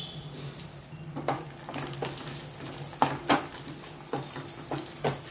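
Cashew and almond pieces sizzling in hot ghee in a nonstick frying pan, stirred with a wooden spatula. Scattered clicks and knocks come from the spatula and the nut pieces against the pan.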